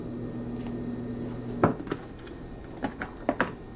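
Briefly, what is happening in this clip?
Water from a kitchen tap running into the sink as rice is rinsed in a stainless steel mesh strainer, with knocks of metal and dishes.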